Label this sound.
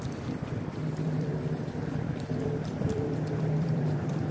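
car engine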